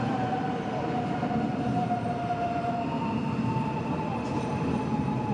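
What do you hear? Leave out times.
Pesa Elf electric multiple unit pulling into an underground station and slowing to a stop, its wheels rumbling. Its electric drive gives a high whine that falls in pitch in steps.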